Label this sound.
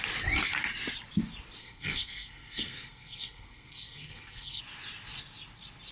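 bird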